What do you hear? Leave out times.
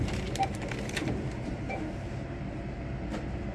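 Store ambience at a checkout line.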